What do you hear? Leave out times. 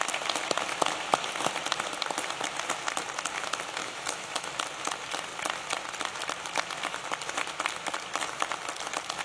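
Audience applauding.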